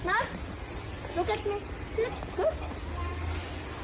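Steady high-pitched insect drone, with four short rising calls over it.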